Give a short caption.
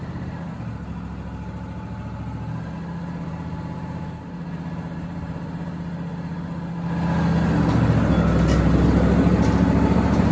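Wood-Mizer portable band sawmill's engine running steadily.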